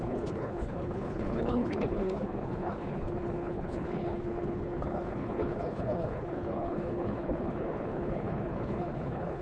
The lockdown is over since two weeks, the station is still no tas busy as it was, but many more people are crossing the great hall before they enter the platforms. People are buying flowers and talking on the phone without masks...